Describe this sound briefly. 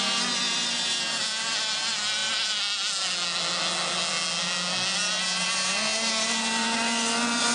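Several radio-controlled model racing boats' small engines running flat out as the boats race around the course, a steady high buzz whose pitch sags and climbs again a few times.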